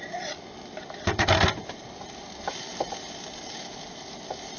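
Potatoes, onions and garlic sizzling steadily in a frying pan, with a wooden spoon stirring them. A short clatter about one and a half seconds in, then a few light knocks.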